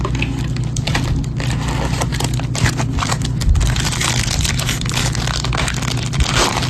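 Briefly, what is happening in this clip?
Trading cards handled with scattered light clicks and taps.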